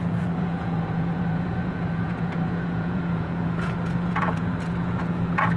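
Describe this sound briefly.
Steady low mechanical hum inside a Volvo truck cab, with a few faint clicks.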